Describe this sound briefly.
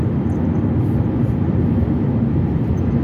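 Steady low rumble of road and engine noise inside a car cabin.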